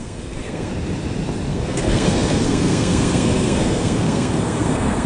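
Ocean surf breaking and washing up the sand, with wind buffeting the microphone; the wash swells louder about one and a half seconds in.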